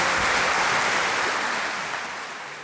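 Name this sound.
applause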